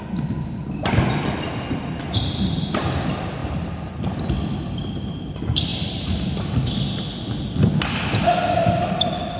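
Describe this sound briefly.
Badminton doubles rally.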